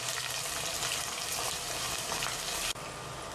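Sliced onions sizzling in hot oil in a nonstick pot, stirred with a wooden spatula. The sizzle drops suddenly to a quieter hiss about three seconds in.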